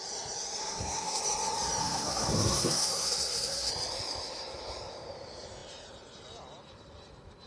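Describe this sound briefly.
Schubeler 120 mm electric ducted fan of a Sebart Avanti XS RC jet on a 14S pack making a fast fly-by.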